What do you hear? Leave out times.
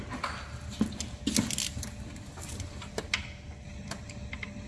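Scattered metallic clicks and clinks of hand tools on engine parts as the Allen-key bolts of the timing chain guides are undone.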